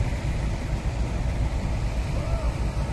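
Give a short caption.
Kobelco hydraulic excavator's diesel engine running steadily, a low even drone.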